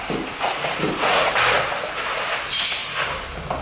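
Footsteps and the knocks and clicks of an apartment front door being opened and pulled shut, the loudest click a little before three seconds in.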